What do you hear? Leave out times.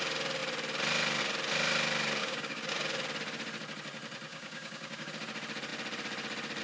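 Electric sewing machine running in spurts at varying speed, its motor and needle mechanism giving a rapid, even chatter that stands in for a motorcycle engine.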